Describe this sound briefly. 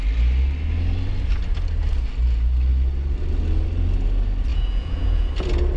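UAZ Patriot SUV driving along a snowy forest track, heard from inside the cabin: a steady low engine and road rumble.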